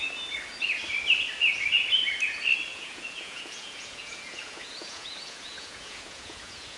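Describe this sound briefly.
Small birds singing in three bursts of quick, high chattering notes.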